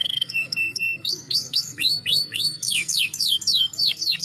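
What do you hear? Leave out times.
Domestic canary singing.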